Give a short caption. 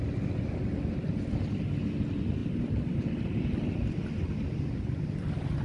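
Motorboat engine running steadily as a low drone, mixed with wind buffeting the microphone and choppy water washing.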